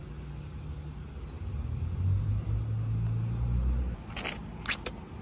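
A cricket chirping steadily, about two chirps a second, under a low rumble, with a few short clicks near the end.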